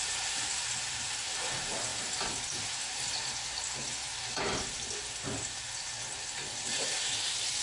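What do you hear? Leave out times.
Chicken pieces sizzling in hot oil in a stainless steel skillet, a steady frying hiss.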